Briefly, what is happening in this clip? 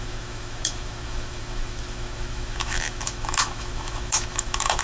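Thin metal spatula clicking and scraping against a plastic lip-colour tube and a clear plastic tray while lipstick is dug out.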